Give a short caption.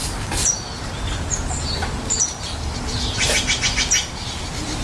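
Steller's Jays calling: harsh calls over and over, several of them in rapid rattling series, over a low steady rumble.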